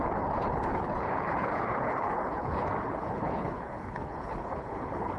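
Steady rushing wind and road noise from a bicycle rolling along asphalt, wind on the camera microphone, easing off slightly about two-thirds of the way through.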